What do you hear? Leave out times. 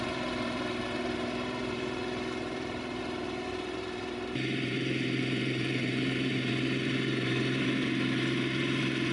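FIAT 1380 DT tractor's six-cylinder diesel engine running steadily under load while pulling a plough through wet, heavy soil.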